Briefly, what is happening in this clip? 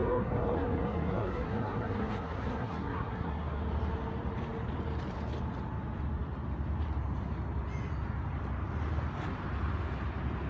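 Waterfront ambience: a steady wash of wind and choppy water with a small boat's engine running, and a few bird calls.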